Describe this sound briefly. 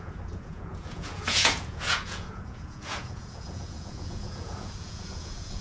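Air-over-hydraulic motorcycle lift being let down under a heavy steel welding cart: a steady low hum.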